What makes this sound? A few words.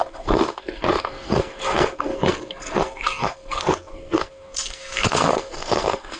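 ice chewing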